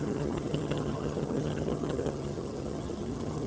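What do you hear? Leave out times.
N-gauge model train running along the track, heard from a camera riding on it: a steady rattle and hum of the motor and wheels on the rails.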